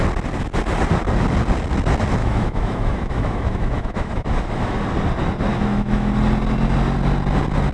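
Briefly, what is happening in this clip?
Motorcycle engine running at road speed, mixed with steady wind and road rush.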